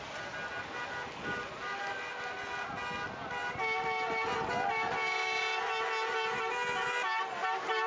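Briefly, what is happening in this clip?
Car horns held as cars drive past.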